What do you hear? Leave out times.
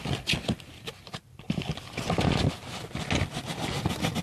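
Rustling and crinkling of a paper postal mailer envelope being handled and unpacked, in several irregular scratchy bursts.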